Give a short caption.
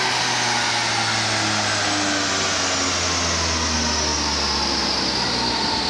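Turbocharged car engine running in gear on a chassis dynamometer.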